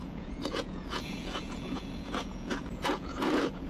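Close-miked chewing of crunchy food: irregular crunches and mouth clicks, loudest about three and a half seconds in, over a steady low hum.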